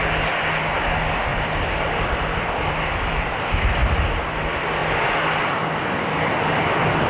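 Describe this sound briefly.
Steady, loud jet engine noise from airliners: an Airbus A320 rolling out after touchdown on a wet runway, with large jets taxiing close by. A faint low hum pulses on and off underneath.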